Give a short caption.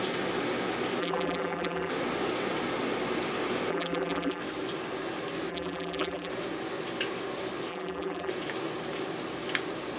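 Menbosha deep-frying in hot oil: a steady sizzle with scattered small pops and crackles.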